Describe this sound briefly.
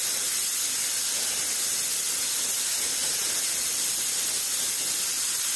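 Jianken ATC spindle on a CNC router running at high speed while a 1/32-inch two-flute endmill cuts two-ply acrylic: a loud, steady hiss with a faint high whine.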